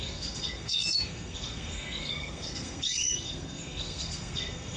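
Caged red siskins chirping. Soft twittering runs throughout, broken by two loud bursts of sharp, downward-sweeping chirps about a second and three seconds in.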